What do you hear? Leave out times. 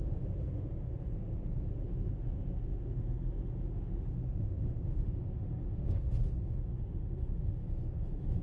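A car driving through town, heard from inside.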